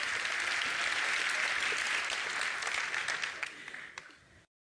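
Audience applauding, a dense patter of many hands clapping. It fades and then cuts off abruptly about four and a half seconds in.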